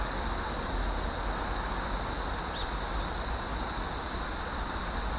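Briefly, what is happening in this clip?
Steady outdoor background noise: a low rumble under an even hiss, with a constant high-pitched hum.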